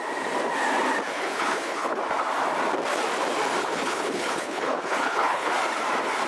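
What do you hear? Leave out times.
Electric-hauled intermodal freight train of tank and box container wagons passing at speed close by, its wheels clattering over the rail joints.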